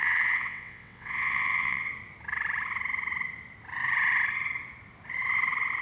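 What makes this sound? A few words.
frog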